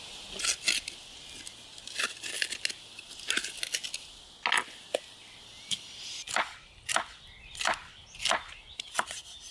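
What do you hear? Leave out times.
Chef's knife slicing a red bell pepper on a wooden cutting board.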